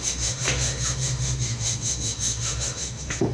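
Wooden rolling pin rolling out wheat-flour dough on a marble countertop: a soft, steady rubbing with a few light knocks, over a steady low hum.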